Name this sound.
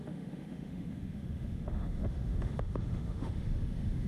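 wind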